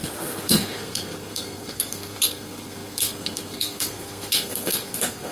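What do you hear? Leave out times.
Snap-off craft knife blade scratching and picking at white strips on a paper card, with fingers rubbing the strips down.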